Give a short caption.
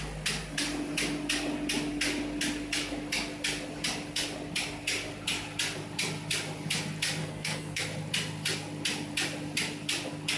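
Capsule blister packing machine running.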